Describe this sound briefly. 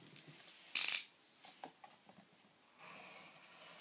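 Plastic blister pack and card backing of a Carddass Rolling Battle being handled and worked open by hand: scattered clicks, taps and crinkles of plastic.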